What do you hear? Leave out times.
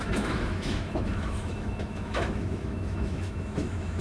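Inside a moving passenger train carriage: a steady low rumble and hum of the running train, with irregular knocks and clicks from the carriage and running gear.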